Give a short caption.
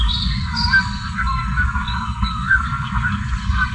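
A mixed chorus of birds calling and singing over a steady low rumble.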